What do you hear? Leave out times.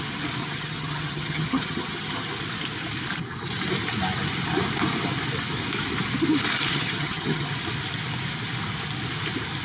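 A steady rushing background noise for most of the time, which cuts off abruptly.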